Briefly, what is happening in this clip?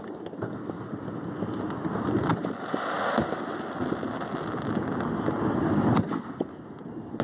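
Aerial fireworks shells bursting: five sharp bangs at irregular intervals over a steady background noise.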